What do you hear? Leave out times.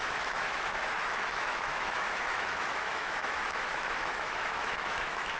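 Audience applauding.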